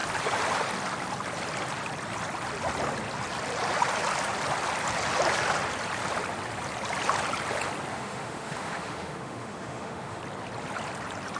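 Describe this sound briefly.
Soft ocean waves rolling onto a beach, each one swelling and washing in.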